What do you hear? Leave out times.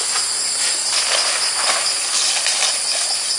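Steady high-pitched drone of rainforest insects.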